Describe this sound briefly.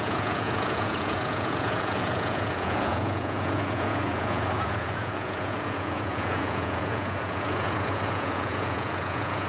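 WZT-2 armoured recovery vehicle on the move, its T-55-based V12 diesel engine running steadily at a loud, deep, even level, with the noise of its tracks over soft ground.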